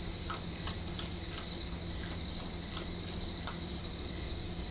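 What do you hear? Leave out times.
Crickets chirping in a steady night chorus, with faint scattered clicks over it.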